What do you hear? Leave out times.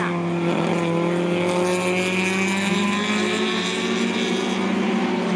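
Engines of two vintage racing cars, a Datsun roadster with a BMW 2002 close behind, running at steady high revs as they come through a corner, a constant engine drone with little change in pitch.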